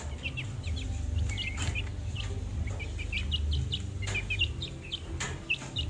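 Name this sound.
chicken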